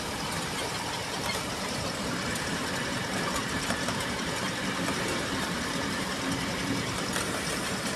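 Eicher truck's diesel engine running steadily and road noise, heard from inside the cab while driving.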